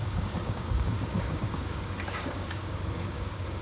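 Steady low hum of kitchen background noise, with a soft thump about a second in and a faint rustle a little after two seconds.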